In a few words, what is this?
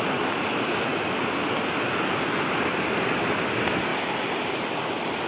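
ocean surf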